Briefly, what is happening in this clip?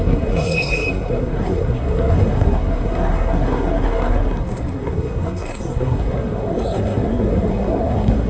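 Taxi engine and road noise heard from inside the cabin while driving slowly in town traffic.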